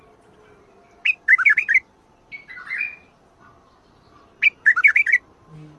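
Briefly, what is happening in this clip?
White-eared bulbul singing.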